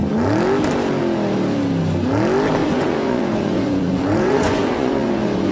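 A car engine revving repeatedly, about four times, each rev climbing quickly in pitch and then falling back more slowly.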